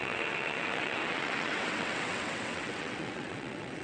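Ocean surf washing on the beach: a steady rushing of waves.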